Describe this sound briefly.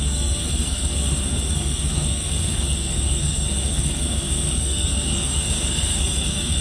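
Compressed air hissing steadily out of a self-contained breathing apparatus's mask regulator while its bypass button is pressed gently, bleeding down the air cylinder.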